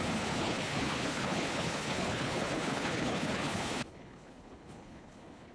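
Niagara Falls and its churning water below: a loud, steady rush of water. It cuts off suddenly about four seconds in, leaving a much fainter outdoor hiss.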